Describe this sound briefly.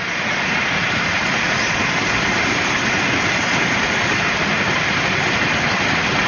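Märklin HO model trains rolling on metal track, a steady rattling hiss of wheels and running gear.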